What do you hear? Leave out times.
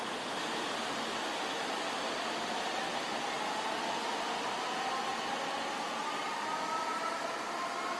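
Kyushu Shinkansen 800 series train pulling out of the station.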